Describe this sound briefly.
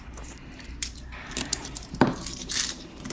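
Loose coins clinking as they are handled and set down: a scattering of separate, irregular clinks and taps.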